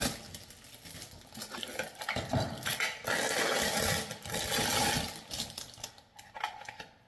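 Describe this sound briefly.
Plastic packaging crinkling and rustling as a small magnetic pen holder is unwrapped and handled.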